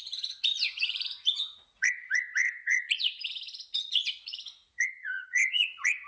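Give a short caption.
White-rumped shama singing loudly in a run of phrases, each a fast burst of notes, many falling in pitch.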